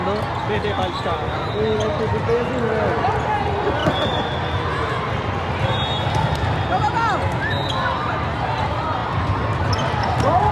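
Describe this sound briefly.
Busy hall of a multi-court volleyball tournament: overlapping chatter and shouts from players and spectators, volleyballs being struck and bouncing with sharp smacks, and sneakers squeaking on the court floor.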